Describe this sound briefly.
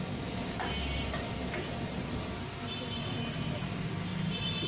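Flat steel griddle sizzling as chicken pieces fry and burger buns toast on it.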